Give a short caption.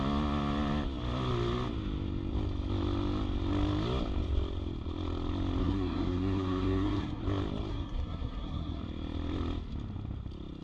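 Dirt bike's engine running under load on a trail ride, its pitch rising and falling with the throttle and gear changes.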